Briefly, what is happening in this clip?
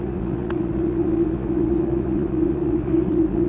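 Cabin noise inside an Airbus A330-200 taxiing after landing: the engines running at idle under a low rumble.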